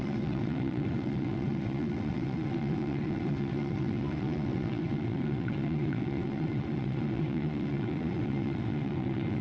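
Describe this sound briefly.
Boeing 777-300 jet engines at takeoff power, heard inside the cabin.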